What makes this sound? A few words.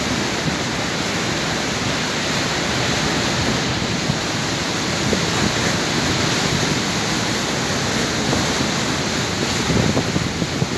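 ocean waves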